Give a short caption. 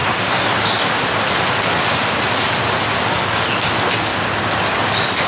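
Rain falling steadily onto muddy floodwater, a constant hiss of drops splashing into the water's surface.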